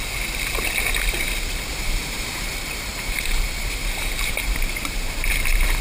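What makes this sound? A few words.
fish splashing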